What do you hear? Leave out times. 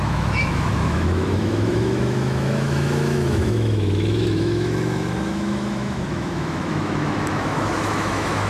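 Audi R8 V8 with a custom exhaust driving by.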